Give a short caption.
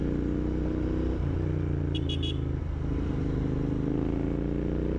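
Royal Enfield Interceptor 650's 648 cc parallel-twin engine, fitted with a non-stock exhaust, running under way. Its note climbs and sinks with the throttle, with sudden drops at gear changes several times.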